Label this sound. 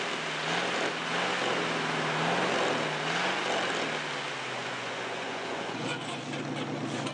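car engine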